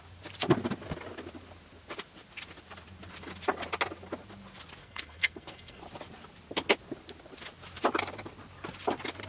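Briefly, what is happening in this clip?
Spool clamps being handled and fitted: threaded steel rods and wing nuts clinking and wooden spools knocking together in irregular clicks and clatters, with a few louder knocks.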